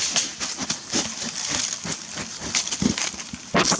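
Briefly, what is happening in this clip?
Close rustling and crackling as a goat stands over the camera and brushes against it on leaf-covered ground.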